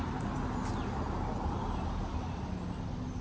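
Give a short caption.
Street traffic on a residential street.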